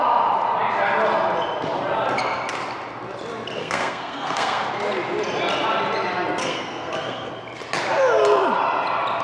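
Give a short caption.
Badminton rackets hitting a shuttlecock during a doubles rally in a large sports hall.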